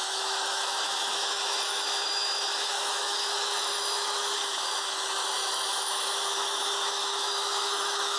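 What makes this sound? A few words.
nibbler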